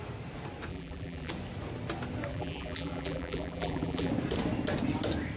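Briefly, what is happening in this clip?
Wrench with a 12 mm socket working the oil drain bolt under a Yamaha Grande scooter's engine.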